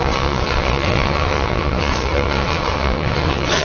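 Steady low room hum with no speech, and a short noisy rasp about three-quarters of a second before the end.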